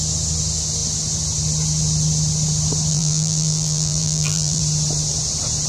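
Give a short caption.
Outdoor insect chorus: a steady, high-pitched buzzing drone with no break, over a faint steady low hum.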